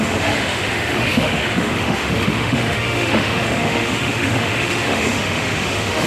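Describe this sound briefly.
Passenger train running through a rail yard, heard from aboard: a steady rumble of the coaches with wheels clacking over the rail joints, and a few short, faint wheel squeals.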